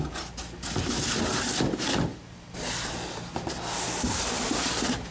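Packing material being handled in a cardboard shipping box: a foam wrap sheet rustling and cardboard inserts scraping against the box walls, with a few dull knocks as pieces are set down.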